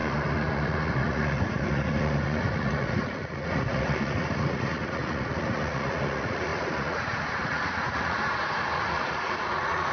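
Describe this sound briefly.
New Holland TS6.120 tractor's diesel engine running steadily under load while pulling a heavy disc harrow, with dry soil being worked; the engine note shifts a couple of times along the way.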